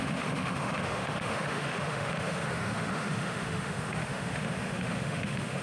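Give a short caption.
Model train's coaches and parcels vans rolling along the track: a steady rumble with scattered clicks from the wheels.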